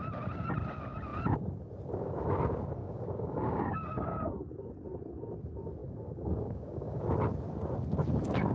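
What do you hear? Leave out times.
Heavy wind rushing over a phone microphone in flight, with a whistling tone that slowly rises and falls in pitch.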